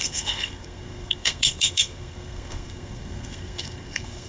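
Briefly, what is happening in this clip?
Scraping and crumbling of pressed shimmer eyeshadow being dug out of its pan with a pointed tool.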